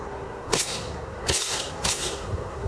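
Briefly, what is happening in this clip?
Tokyo Marui MEU 1911 gas blowback airsoft pistol, with a metal slide and frame kit, firing shot after shot on propane from an extended magazine.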